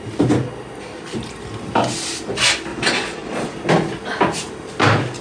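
Knocks and clatter of kitchen containers and a cupboard being handled while someone rummages, about eight separate bumps with the sharpest about five seconds in.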